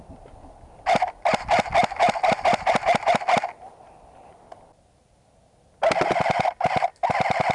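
Airsoft M4A1 rifle firing: a quick string of shots at about six a second, then, near the end, two denser bursts of rapid fire with a short break between them.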